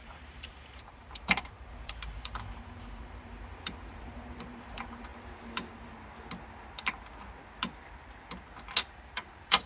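Irregular sharp clicks, a dozen or so, from a ratcheting torque wrench on a 12 mm socket tightening the front strut brace mounting nuts to torque, over a faint low hum.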